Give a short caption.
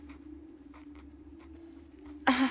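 Pen nib scratching on the paper of a ledger in short strokes, over a steady low hum.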